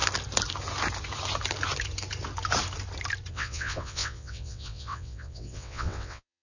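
Rustling and crackling of grass and brush stirred by someone walking through it, with many scattered sharp clicks. The sound cuts off suddenly about six seconds in.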